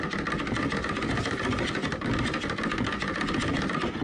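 Stick blender running steadily in a bucket of melted soap oils and butters with a whole raw egg, blending the egg into the oils.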